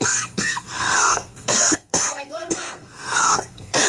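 A person coughing several times in short bursts, with a couple of brief high-pitched voice sounds near the start.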